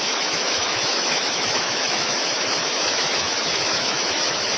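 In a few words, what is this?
river rapids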